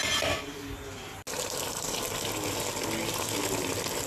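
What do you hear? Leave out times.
A spatula knocking and scraping against a metal pan while stirring a sauce: a few separate knocks.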